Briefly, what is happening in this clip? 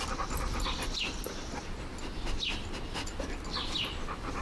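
A black Labrador panting softly while being petted.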